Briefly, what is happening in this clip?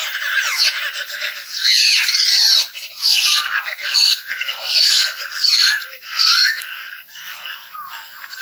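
A flock of laughingthrushes (poksay) calling.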